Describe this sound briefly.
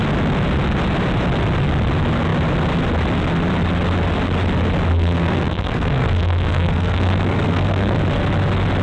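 Onboard sound of a radio-controlled aerobatic plane's 3W gasoline engine and propeller running in flight, loud and steady, with wind rushing over the microphone. The engine note rises and falls a few times.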